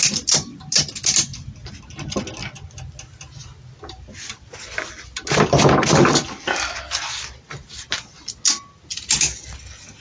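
Scattered light clicks and taps, with a louder rustling knock about five and a half seconds in and a couple more sharp clicks near the end.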